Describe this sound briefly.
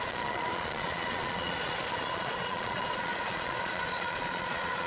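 Freight train cars rolling past, a steady loud rush of steel wheels on rail that holds even throughout.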